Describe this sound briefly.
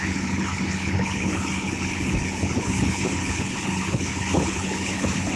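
Motorboat engine running steadily under way while towing, with water rushing in the wake.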